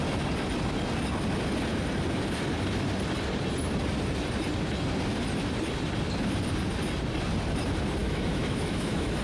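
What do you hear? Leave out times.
Freight cars of a passing train rolling by on the track, their wheels on the rails making a loud, steady noise.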